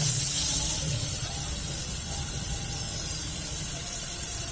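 Prawns sizzling as they fry in hot oil in a kadai. The sizzle is louder for about the first second, then settles into a quieter, steady hiss.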